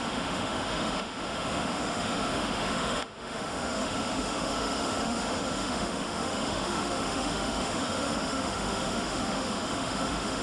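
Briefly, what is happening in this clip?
Steady cabin noise of a Boeing 757-300 airliner on approach, heard from a front window seat: an even rush of jet engine and airflow noise with a faint steady high whine.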